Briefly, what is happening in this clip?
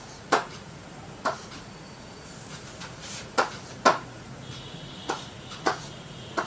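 Stylus pen tapping on the glass of an interactive touch-screen board while drawing: about a dozen sharp, irregular clicks as the pen meets the screen.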